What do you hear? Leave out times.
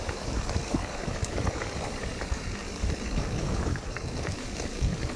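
Mountain bike riding along a dirt singletrack trail: a steady rush of wind on the on-bike camera's microphone mixed with tyre and drivetrain noise, broken by scattered clicks and knocks from the bike over the rough ground.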